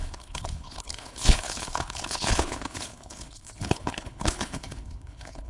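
Foil wrapper of a Panini Donruss Optic basketball card pack being torn open and crinkled by hand: irregular crackling and tearing, loudest about a second in, dying away over the last two seconds.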